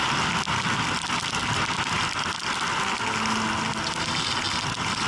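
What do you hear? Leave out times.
Skis running over snow: a steady crackling hiss that holds even throughout.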